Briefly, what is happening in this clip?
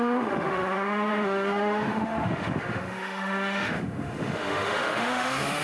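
Skoda Fabia Rally2 Evo rally car's turbocharged four-cylinder engine revving hard under acceleration.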